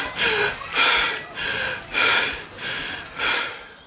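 A person breathing hard, quick loud breaths in and out about every half second, which stop about three and a half seconds in.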